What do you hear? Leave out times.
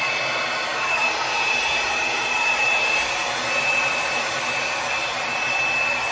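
Small handheld hair dryer running continuously with a steady high whine over its airflow noise, used to blow wet acrylic paint across a canvas; the level rises and falls slightly as it is moved.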